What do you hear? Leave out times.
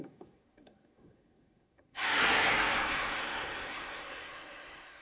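A person laughing in three short bursts, the loudest sound here.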